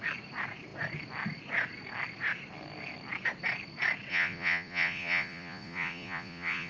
Night Ambience Country
Frogs, insects and crickets from a close wet crop.
Ambience, Environment, Outdoors, Frogs, Atmosphere